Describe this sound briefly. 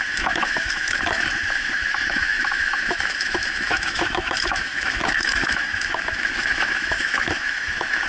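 Mountain bike rolling down a dirt trail: a steady hiss from the tyres and the ride, broken by frequent sharp clicks and knocks as the bike rattles over roots and rocks.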